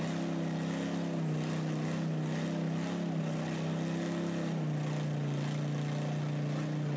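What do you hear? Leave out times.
Mud-bogging Jeep's engine held at high, steady revs while its mud tires spin in deep mud, the pitch stepping slightly up and down.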